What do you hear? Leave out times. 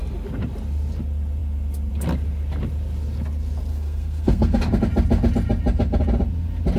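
Pickup truck engine idling, heard from inside the cab, with scattered knocks and clicks.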